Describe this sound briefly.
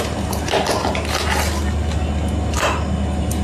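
A few light clicks and taps from handling a spoon and spice container while spooning out powdered spice.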